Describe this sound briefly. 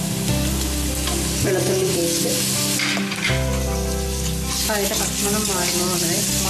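Sliced onions and green chillies sizzling in hot oil in a stainless steel pressure cooker, stirred with a metal spatula that scrapes against the pan.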